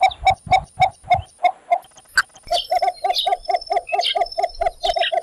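Cinnamon bittern calling: a series of short, evenly repeated notes at about four a second, then after a brief pause a quicker run of notes from about two and a half seconds in.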